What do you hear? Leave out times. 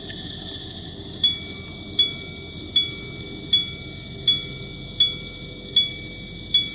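Antique grand sonnerie pocket watch striking twelve o'clock on its gong. A faint whir starts first.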